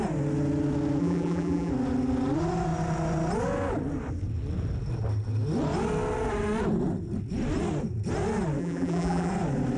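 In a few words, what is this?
quadcopter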